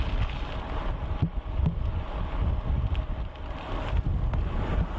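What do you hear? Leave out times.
Wind buffeting the microphone over a low rumble, riding an e-bike uphill at about 21 km/h.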